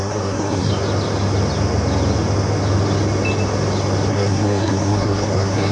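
Outdoor street ambience: a steady low hum under an even hiss, with faint short bird chirps.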